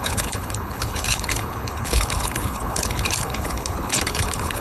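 Chain of a chain-linked nunchaku clinking and rattling in quick, irregular light clicks as the sticks are swung and spun.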